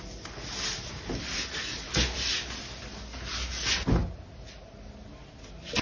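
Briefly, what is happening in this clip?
Clothing rustling and rubbing as a person gets dressed, pulling on leggings and a top, with scattered soft knocks.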